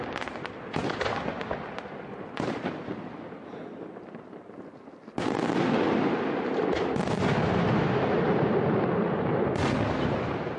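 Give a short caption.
Aerial firework shells bursting in quick succession: sharp reports and dense crackling.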